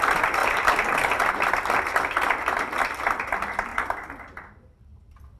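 Audience applauding, the clapping fading out about four and a half seconds in.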